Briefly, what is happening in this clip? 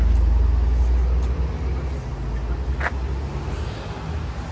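Roadside street ambience.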